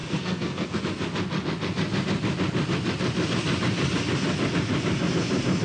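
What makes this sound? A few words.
steam locomotive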